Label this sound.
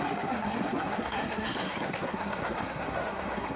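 engine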